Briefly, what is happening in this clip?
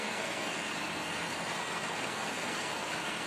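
Ship's engine room machinery running: a loud, steady, even din with a few faint constant hum tones underneath, unchanging throughout.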